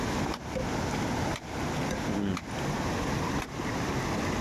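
A wooden stick beating a bundle of shredded plant bark against a rock, five even blows about a second apart, pounding out the bark's sap for use as a traditional fish poison. A river's steady rush of water runs underneath.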